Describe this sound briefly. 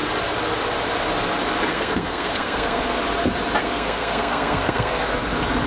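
Chevrolet Avalanche's V8 engine idling steadily, warming up after a cold start.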